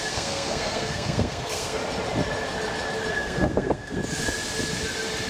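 A train running on the rails: a steady rumble and rush with a held high-pitched whine over it and a few low knocks.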